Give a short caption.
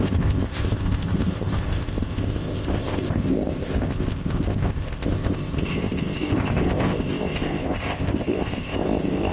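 Wind buffeting a mountain biker's action-camera microphone, over the steady rattle and knocks of the bike rolling over dirt singletrack. A thin, higher whir comes and goes several times.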